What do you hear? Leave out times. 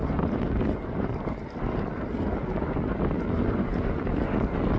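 Strong wind buffeting the microphone, with the rumble of jet aircraft engines beneath it as an Airbus A380 taxis.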